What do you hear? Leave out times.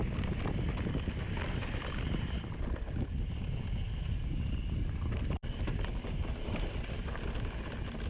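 Wind buffeting the action-camera microphone over the tyre and frame rattle of a mountain bike descending a dirt trail at speed.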